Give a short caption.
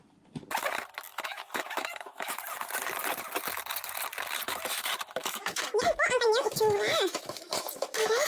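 Cardboard product box being opened by hand: a stretch of dense rustling, scraping and crackling of cardboard and packaging as the lid and flaps are pulled open. After it come a few short bursts of voice.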